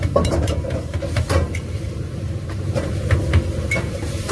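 Close-up eating sounds of a chicken wing being bitten and chewed: irregular wet clicks and smacks over a steady low hum and faint hiss from the food truck's kitchen.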